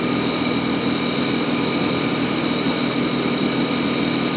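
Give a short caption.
A steady mechanical hum with a thin high whine runs throughout.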